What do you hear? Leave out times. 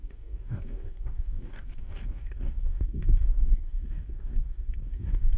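Underwater water noise and bubbling heard through a diving camera's housing.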